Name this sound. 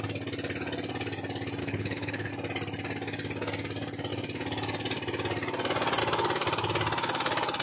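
boat engine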